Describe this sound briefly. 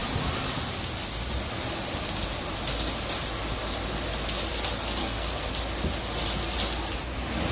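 Heavy rain falling steadily, with a low rumble underneath.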